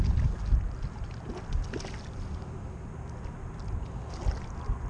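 Water lapping and splashing beside a kayak as a small speckled trout is reeled in and lifted from the surface, with a few short splashes and ticks. Wind rumbles on the microphone, heaviest in the first second.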